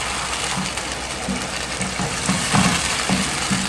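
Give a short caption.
Tomato and onion sauce sizzling in a nonstick frying pan while a wooden spoon stirs it, with irregular scrapes and soft knocks of the spoon against the pan.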